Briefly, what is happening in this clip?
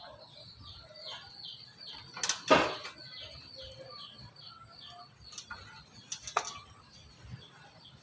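Thin front-panel connector leads being worked onto motherboard header pins inside a desktop PC case: a few sharp plastic clicks.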